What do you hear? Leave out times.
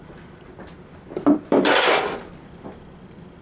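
Metal hand tools clattering: pliers handled among the tools and against the wall pack's metal housing.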